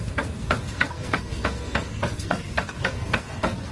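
Cleaver chopping roast meat in quick, steady strokes, about three to four a second.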